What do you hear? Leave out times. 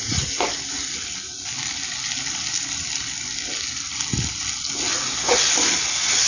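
Masala frying and sizzling in a metal kadai while a wooden spatula stirs and scrapes through it, with frequent short scrapes and knocks against the pan.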